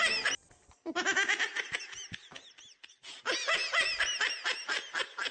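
Laughter in three bouts of rapid, high ha-ha pulses with short pauses between them.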